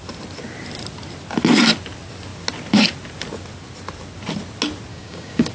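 Handling sounds of a plastic Rainbow Loom and its rubber bands: fingers and nails clicking and scraping on the clear pegs as bands are stretched on. There are about six short ticks and scrapes, the loudest a brief scrape about one and a half seconds in.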